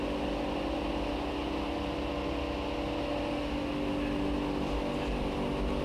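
Steady mechanical hum of workshop machinery, holding several even tones with no change in level or pitch.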